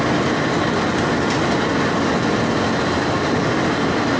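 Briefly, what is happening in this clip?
N700A Shinkansen train pulling out of the platform, its cars rolling past at low speed with a steady, even rumble.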